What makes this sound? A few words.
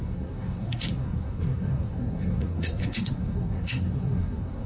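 utility knife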